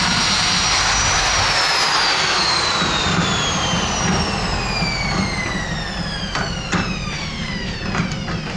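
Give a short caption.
Corded electric drill boring into an aluminum screen door frame.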